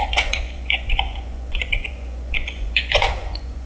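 Typing on a computer keyboard: a quick run of keystrokes, with a louder clack about three seconds in.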